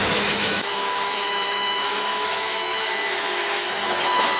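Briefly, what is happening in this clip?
Hydraulic scrap-metal baler pressing a car into a bale: a steady machine drone and whine with rubbing and scraping of metal.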